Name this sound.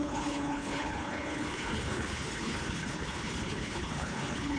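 goods train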